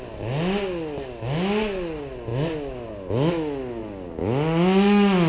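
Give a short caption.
Husqvarna 372 two-stroke chainsaw.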